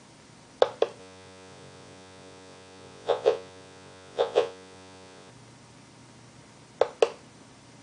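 Rotary encoder's push-button clicking, four times, each a quick pair of sharp clicks as it is pressed and released, stepping the LED matrix to the next row. A faint steady hum sits underneath.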